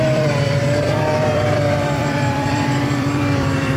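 Battery-electric Hangar 9 Piper Cub RC model plane flying a pass overhead: the whine of its electric motor and propeller, its pitch sliding slowly down as the plane goes by, over a steady low hum.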